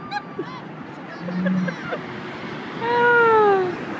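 Animal calls: a few short calls, then one loud, drawn-out call that falls in pitch about three seconds in.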